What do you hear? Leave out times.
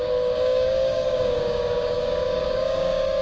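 Quadcopter's electric motors and propellers whining loudly, heard from the camera on board.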